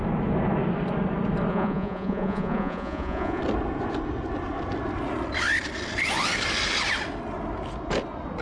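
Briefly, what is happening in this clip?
ARRMA Siren 6S 1/10-scale 4WD electric RC truck being driven hard. Its motor and drivetrain whine rises and falls with the throttle.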